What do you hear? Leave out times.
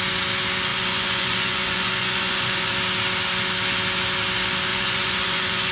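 Atlas Copco ZT37 oil-free rotary screw air compressor running steadily with its outlet at about 8.6 bar. It makes a loud, even hiss with a constant hum of several pitches.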